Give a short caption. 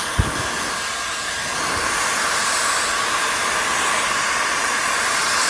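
Electric heat gun blowing steadily on a chainsaw's aluminium crankcase, heating the crank bearing pocket so the press-fit bearing will tap out.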